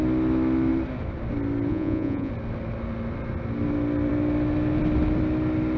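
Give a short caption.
Zongshen RX3's 250 cc single-cylinder engine running hard as the motorcycle accelerates at speed, with wind rushing over the microphone.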